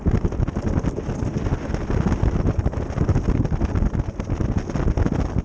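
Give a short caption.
Ice boat runners rumbling and crackling steadily over the lake ice as the boat sails along, with wind buffeting the microphone.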